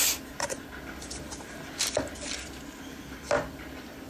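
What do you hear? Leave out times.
Handling noise from a crafter working with a tub of caulk and supplies on a table.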